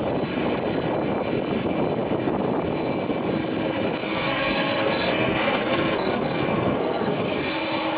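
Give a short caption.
Airbus A330 twin jet engines running steadily as the airliner taxis past, a high whine over a continuous rush.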